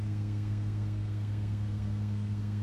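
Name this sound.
machine hum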